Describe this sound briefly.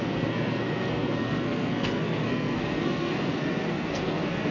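Steady mechanical hum filling a semi-truck cab, even and unbroken.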